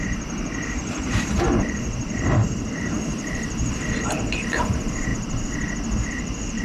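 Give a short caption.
Crickets chirping outdoors.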